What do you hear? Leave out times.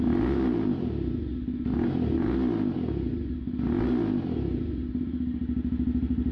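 Jawa 42's single-cylinder engine running through aftermarket SC Project exhaust mufflers, loud, with a deep bass note.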